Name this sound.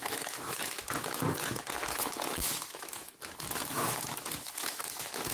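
plastic bag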